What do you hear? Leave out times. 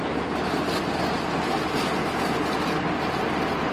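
Steady cabin noise of an Airbus A320 in cruise: jet engines and rushing airflow heard from a window seat, with a few faint clicks.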